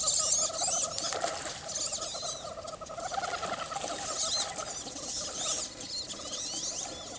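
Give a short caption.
Wood ducks calling.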